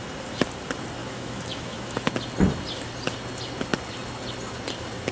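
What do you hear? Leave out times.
Heavy rain falling, with a steady hiss and many drops pattering and dripping on nearby surfaces.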